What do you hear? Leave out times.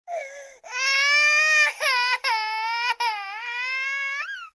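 A baby wailing.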